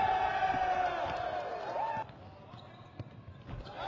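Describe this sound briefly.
Basketball game sound.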